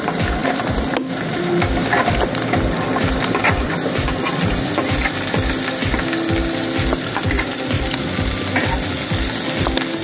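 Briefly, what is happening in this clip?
Chopped beef sausage frying in hot oil in a pan with a steady sizzle, stirred and scraped with a wooden spatula.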